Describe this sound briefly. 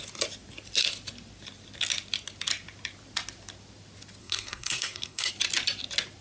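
Red slime being squeezed and stretched by hand, giving a quick run of sharp clicks and pops.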